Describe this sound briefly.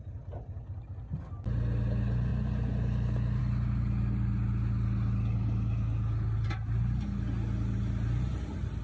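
Heavy earthmoving machine's engine working under load.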